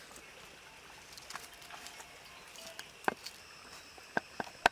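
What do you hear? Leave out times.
A cleaver chopping lemongrass, galangal and chilies on a wooden chopping board.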